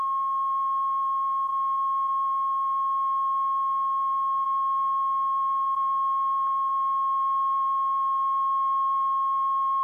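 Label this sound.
test tone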